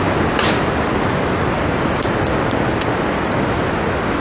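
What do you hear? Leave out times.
Small stick-and-brush wood fire crackling, with sharp, irregular pops, over a steady rush of wind through the trees.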